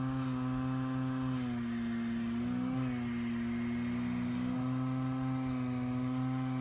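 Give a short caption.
RoadPro 12-volt wet/dry canister vacuum running steadily while sucking water off a rubber floor mat.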